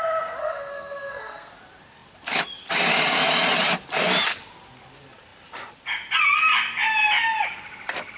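A rooster crows, a drawn-out call that falls off at its end, and calls again about five and a half seconds in. Between the calls a power drill runs in short bursts, boring mounting holes into the wooden base.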